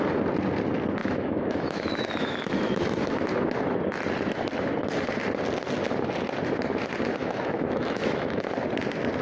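Many fireworks going off at once: a continuous dense mix of bangs and crackling, with a short falling whistle about one and a half seconds in.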